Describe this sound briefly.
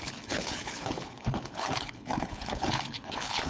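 Cellophane shrink wrap being torn and crumpled off a sealed trading-card box.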